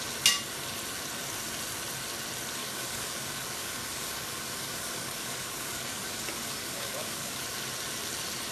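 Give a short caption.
Herring fillets frying in butter in a wok over high heat: a steady sizzle.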